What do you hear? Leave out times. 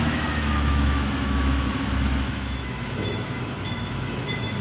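A passing train sounding its horn: two long blasts and a short one. Underneath is the rhythmic clatter of wheels over the rails and a high whine that slides down and back up in pitch.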